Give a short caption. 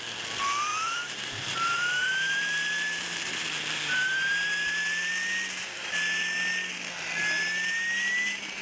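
Tornado blow-powered toy cars being blown into through the turbo: rushing breath and a whine from the spinning turbo that climbs slowly in pitch, broken by short gaps for breath.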